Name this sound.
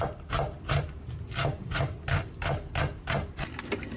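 knife chopping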